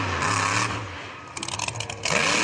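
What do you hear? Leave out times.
Engine of a lifted mud-bog truck revving up and easing off again and again as it drives through mud, over a steady hiss.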